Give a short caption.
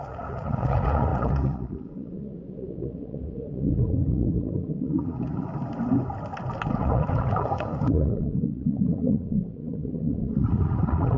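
Muffled underwater noise picked up through an action camera's housing: a continuous low rumble of water and bubbles, with three stretches of a steady whine.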